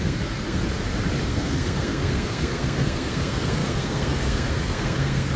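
Wind rumbling on the microphone over the wash of ocean surf, a steady, even noise. A low steady hum comes in about five seconds in.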